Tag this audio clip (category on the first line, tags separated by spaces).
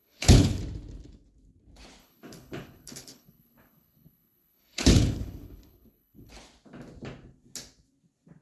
Sound effects > Objects / House appliances
Phone-recording shower close open door foley